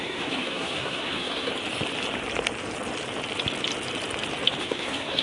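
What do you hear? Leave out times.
Flour-battered chicken pieces deep-frying in a wok of hot oil.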